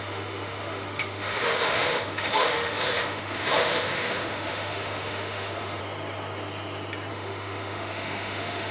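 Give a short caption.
Wood lathe running with a steady low hum while a turning tool scrapes the spinning wooden spindle.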